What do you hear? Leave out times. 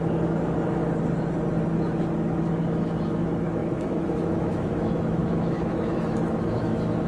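Motor vehicle engine running.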